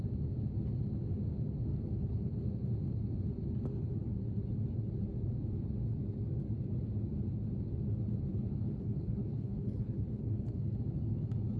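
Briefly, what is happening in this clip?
Airbus A330-300 cabin noise in flight, heard from a window seat: the steady low drone of the twin jet engines and the airflow over the fuselage, with a faint high whine above it.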